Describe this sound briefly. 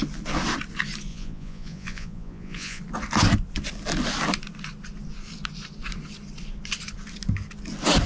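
Hands handling packed parts in a foam-lined hard case: irregular rustles, scrapes and clicks as battery packs are lifted from their foam slots.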